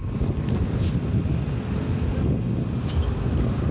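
Steady wind rush on the microphone mixed with the hum of a motorcycle riding along in traffic.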